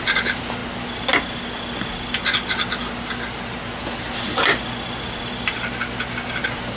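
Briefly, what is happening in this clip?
Metal-tipped stylus tool scratching and tapping against a small gourd round as it dabs on crayon wax, in short clusters of faint ticks with three sharper clicks, over a faint steady hum.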